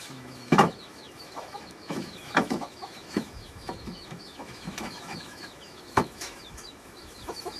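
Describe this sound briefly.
Claw hammer knocking on old wooden boards: scattered single blows.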